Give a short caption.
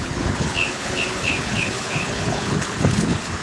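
Road traffic going by.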